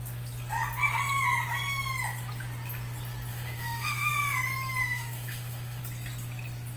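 A rooster crows twice, each crow about a second and a half long and falling at the end, over a steady low hum.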